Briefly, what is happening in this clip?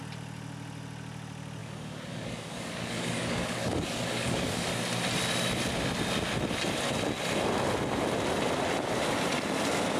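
MacTrac compact tractor's engine running steadily, with its front-mounted 175 cm rotary mower deck.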